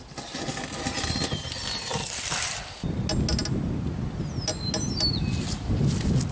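A bronze sword thrust hard into a Geo Metro's side window glass, one sharp impact near the end; the blade bends on the glass rather than going through. Birds chirp briefly in the middle.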